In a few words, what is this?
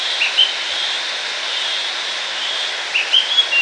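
bird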